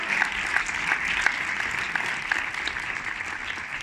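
Audience applause: many people clapping together, gradually dying away near the end.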